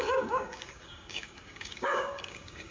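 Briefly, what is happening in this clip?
Small dog barking.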